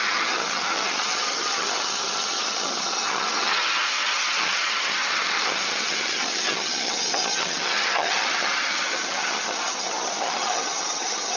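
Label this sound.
steam locomotive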